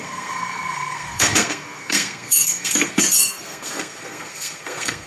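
Tools and metal parts clicking and clinking at a scooter's carburettor as it is worked loose: a quick cluster of sharp knocks and clinks about one and a half to three and a half seconds in, some with a brief metallic ring, and one more near the end, over a faint steady hum.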